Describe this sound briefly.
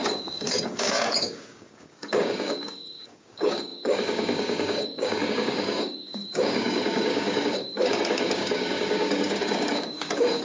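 Manual bar bender being turned by its lever, the steel turntable and pins grinding round as a twisted steel bar bends around the centre pin, with a rapid metallic rattle.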